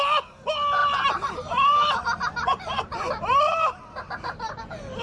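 Young children's high-pitched squeals and excited wordless vocalising, with bits of laughter, for about four seconds before quietening.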